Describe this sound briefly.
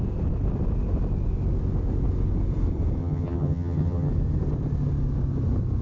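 Bajaj Pulsar NS200's single-cylinder engine pulling hard under open throttle.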